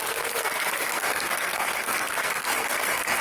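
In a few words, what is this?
applause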